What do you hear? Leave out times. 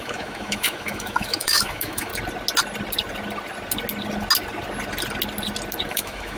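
Metal spoon clinking and scraping against a bowl at irregular intervals, with wet chewing and slurping of cornflakes soaked in drinking yogurt.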